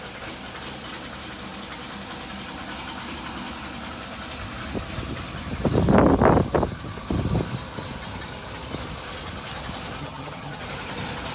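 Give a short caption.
Modified C5 Corvette V8 with a BTR Stage 2 cam, long-tube headers and a custom exhaust with bypassed mufflers, idling steadily.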